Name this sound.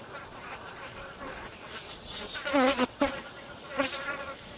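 fly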